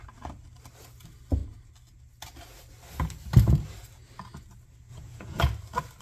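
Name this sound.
workbench handling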